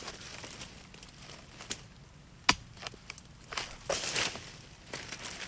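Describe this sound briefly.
Irregular sharp knocks of a dodos chisel blade striking an oil palm's bunch stalk and fronds, with rustling as the fruit bunch and dry fronds are handled on the leaf litter.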